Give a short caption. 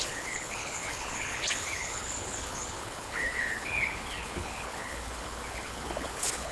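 Small birds singing in short, repeated chirping phrases over a steady hiss of flowing river water, with a few sharp ticks scattered through.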